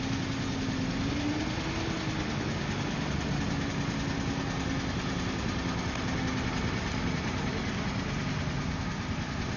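Classic sedan's engine running at low speed as the car rolls slowly across grass, a steady hum that rises slightly in pitch about a second in, then settles.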